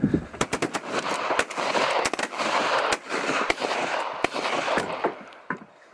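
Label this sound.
duck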